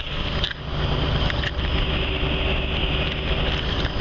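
Train running noise heard from on board: a steady noise with scattered clicks and knocks.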